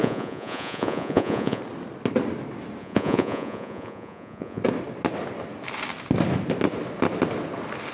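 Fireworks going off in many places at once: a continuous crackle broken by frequent, irregular sharp bangs.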